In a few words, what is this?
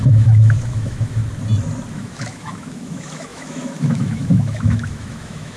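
wind noise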